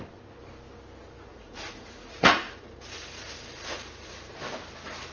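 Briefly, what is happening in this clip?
Knocks and rustling close to the microphone.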